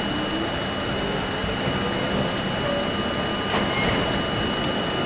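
New York City Subway C train pulling out of a station into the tunnel, heard from inside the car: a steady rumble of wheels on rail with a motor whine that rises in pitch as it gathers speed, and two short clicks in the second half.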